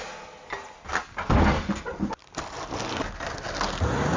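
A knock, then a large cardboard shipping box being torn open: irregular crinkling, scraping and tearing of cardboard and packing tape, with a longer rasping tear near the end.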